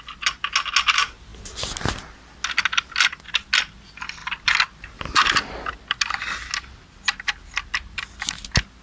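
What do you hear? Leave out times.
Plastic Lego bricks of a small brick-built model clicking and clattering as it is handled, in irregular bursts of quick sharp clicks.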